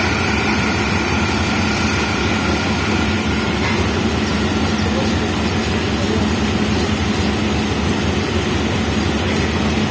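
Diesel locomotive engine running steadily with a low, even hum, and a faint high whine that fades out about three seconds in.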